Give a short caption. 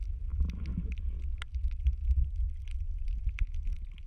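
Underwater sound through a camera's waterproof case: a muffled low rumble of moving water with dense fine crackling clicks over it.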